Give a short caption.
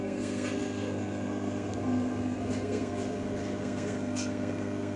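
Steady electric hum of an aquarium air pump, with air bubbling through the air stone and sponge filter and scattered small pops of bubbles at the surface.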